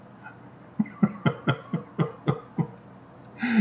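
A man laughing in short, sharp bursts, about eight of them at roughly four a second, starting about a second in and dying away near three seconds.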